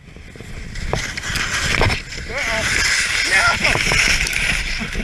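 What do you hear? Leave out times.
A skier's crash in snow: skis and body scraping and tumbling through the snow, with a few short cries.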